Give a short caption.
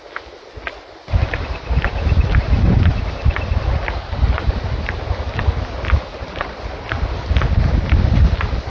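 Footsteps of a hiker walking along an asphalt road.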